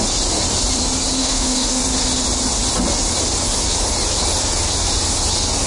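Steady summer insect chorus, an even high-pitched hiss, over a low wind rumble. A faint low hum sounds briefly in the first half, and a single click comes midway.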